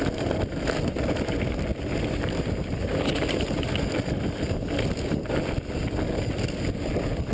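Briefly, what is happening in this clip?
Mountain bike ridden fast downhill over a rough dirt trail: a steady rumble of tyres and wind buffeting the camera microphone, with frequent knocks and rattles from the bike over bumps.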